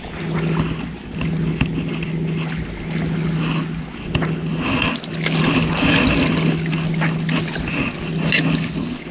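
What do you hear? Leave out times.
Daiwa Airity 1000D spinning reel being cranked steadily on a retrieve.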